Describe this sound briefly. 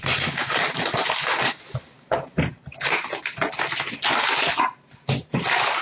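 Upper Deck hockey card box and its card packs being torn open by hand.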